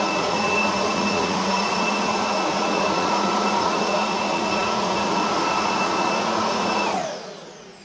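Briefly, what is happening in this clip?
Roidmi F8 Storm cordless stick vacuum running at max power, a steady motor whine over a rush of suction air as it cleans a rug with its squeegee and bristle brush head.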